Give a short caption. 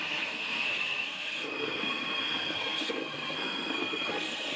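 Handheld electric mixer running steadily with a high motor whine, its beaters whipping buttercream in a metal pot.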